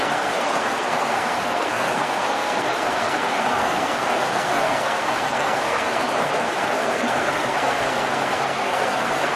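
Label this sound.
water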